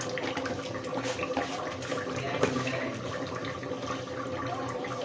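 Liquid simmering in an open aluminium pressure cooker of mutton and broth, with a steady crackle of small bubbling ticks and a faint steady hum underneath.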